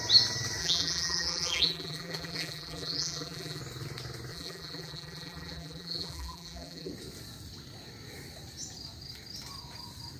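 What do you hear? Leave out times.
Small birds chirping and tweeting in short repeated calls. A motor engine passes.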